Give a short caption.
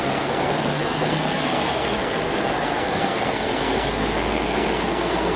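Street traffic.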